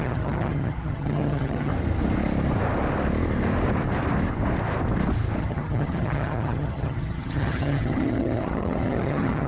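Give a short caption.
Dirt bike engine running under way on a woodland trail.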